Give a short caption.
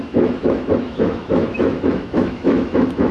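Saddle-tank steam locomotive working a passenger train.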